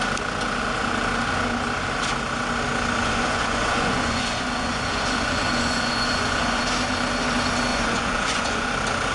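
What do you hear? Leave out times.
Several concrete poker vibrators' drive motors running together in a steady drone, a hum over a low rumble, as their needles consolidate freshly poured slab concrete.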